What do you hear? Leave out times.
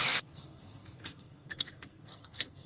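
Electric drill boring into a metal hex nut clamped in a vise: two long runs with a steady high motor whine.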